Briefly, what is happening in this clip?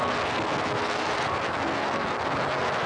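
Steady wind buffeting the microphone over the running and road noise of a moving vehicle.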